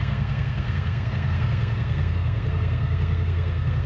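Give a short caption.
Suzuki V-Strom 1000XT's V-twin idling through a Yoshimura exhaust, echoing in an underground parking garage.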